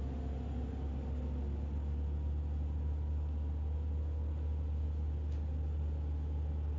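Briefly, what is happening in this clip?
Irisbus Citelis 18 articulated city bus with its IVECO Cursor 8 diesel, a steady low engine rumble heard from inside the passenger cabin.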